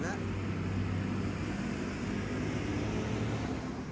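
A steady low engine-like drone with a rushing noise over it. It fades slightly near the end.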